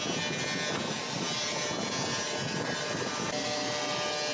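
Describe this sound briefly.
Steady drone of woodshop machinery running.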